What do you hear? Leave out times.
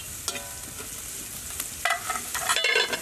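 A metal spatula scraping and clinking against a steel wok, with short metallic rings.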